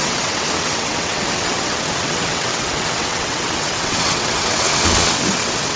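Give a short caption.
Ocean surf washing against a rocky shoreline.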